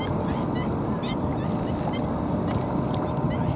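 Wild birds calling in short, high chirps, a few each second, over a steady low rumble.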